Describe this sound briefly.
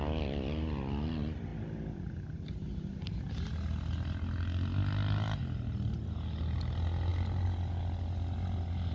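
Honda CRF230F dirt bike's four-stroke single-cylinder engine running under way, its pitch rising and falling as the throttle is worked around the track.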